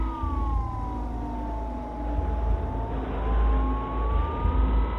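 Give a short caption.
Bixler RC plane's electric motor and propeller whining, heard from its onboard camera.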